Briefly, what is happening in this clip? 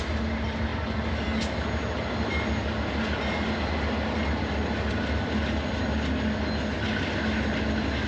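Union Pacific diesel freight locomotives running past at close range, their engine drone growing steadily louder as they approach.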